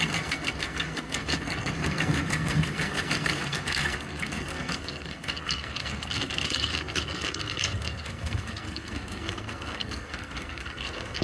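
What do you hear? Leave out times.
Roundhouse 0-6-0 battery-electric 16mm-scale model locomotive running steadily with a train of tipper wagons, heard close up from a wagon in the train: a steady motor hum and wheel rumble on the track with scattered sharp clicks. The owner apologises for the loco's noise, which he puts down to its radio-control car speed controller.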